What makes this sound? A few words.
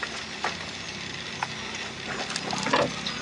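rooster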